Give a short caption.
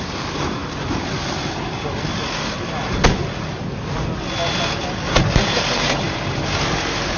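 A series of six sharp, loud clacks of hard objects striking, spread unevenly, with the last two close together, over a steady outdoor background hum.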